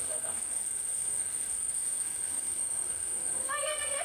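Ground fountain (flowerpot) firework spraying sparks: a loud, steady hiss with a steady high whine over it. A person's voice cuts in near the end.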